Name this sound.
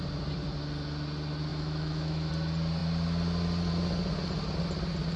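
car engine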